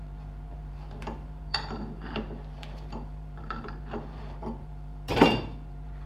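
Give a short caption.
Metal clinks and taps from hand work on a tractor front wheel hub and its hub cap.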